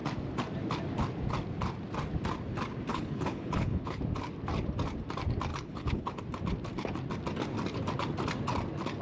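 Carriage horses' hooves clip-clopping in a quick, even rhythm, about five hoof strikes a second, over a steady low rumble.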